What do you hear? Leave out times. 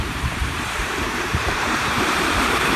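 Small ocean waves breaking and washing up a sandy beach.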